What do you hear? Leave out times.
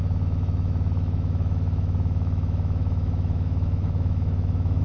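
Harley-Davidson Milwaukee-Eight 117 V-twin running through TAB Performance slip-on mufflers while riding at a steady cruise.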